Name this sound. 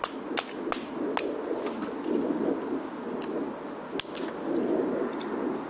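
wood splitting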